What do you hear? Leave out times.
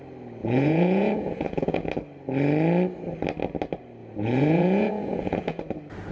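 BMW M140i's B58 3.0-litre turbocharged straight-six with both exhaust resonators deleted. First it accelerates past with the engine pitch climbing.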